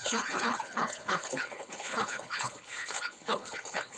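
Domestic ducks quacking, many short calls in quick succession.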